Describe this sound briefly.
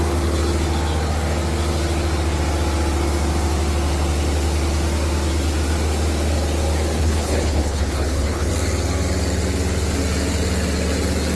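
Tractor diesel engine running steadily.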